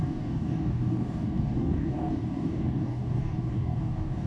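Steady low rumble inside the cabin of a Boeing 777-300ER taxiing, its GE90 engines at low taxi power, with a faint steady hum underneath.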